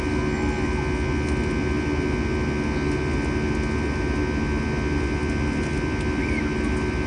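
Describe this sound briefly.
Cabin noise beside the CFM56 turbofan of an Airbus A321-211 under climb power: a loud, steady low rumble and rush of air with many steady tones layered over it, the engine's buzzsaw drone.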